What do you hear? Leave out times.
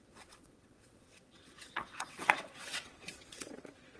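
A page of a large hardcover picture book turned by hand.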